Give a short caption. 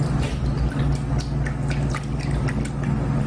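A steady low mechanical hum over a wash of noise.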